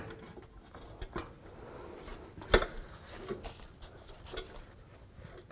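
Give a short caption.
Irregular metallic clinks and knocks as a Chevrolet Traverse's rear catalytic converter and exhaust pipe are worked loose by hand, metal knocking on metal, in clusters with short pauses.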